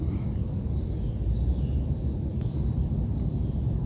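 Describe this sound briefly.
Small birds chirping in short repeated calls over a steady low outdoor rumble.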